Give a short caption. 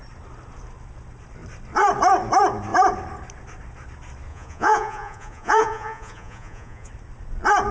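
A tan dog barking repeatedly behind a fence. It opens with a short whine.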